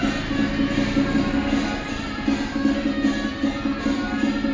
At Temple Square, Puja
Sony PCM D50+ Soundman OKM II
Gushan District, Kaohsiung City, Taiwan